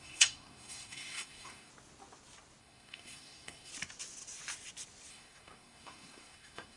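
Pages of a comic book being turned by hand: paper rustling and flapping, with small clicks and a sharp tap about half a second in, the loudest sound.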